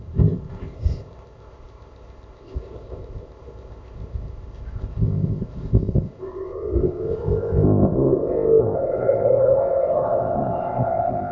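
Israeli air-raid siren sounded as the Yom HaZikaron memorial siren: about six and a half seconds in it winds up, rising in pitch, then holds a loud steady wail. Before it there is only a low rumbling noise.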